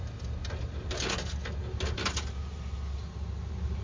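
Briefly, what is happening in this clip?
Payphone keypad buttons clicking under a finger.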